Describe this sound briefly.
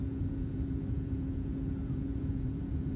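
Boeing 757-200's twin jet engines at takeoff power, heard from inside the cabin: a loud, steady roar and rumble with a droning hum through lift-off and the initial climb.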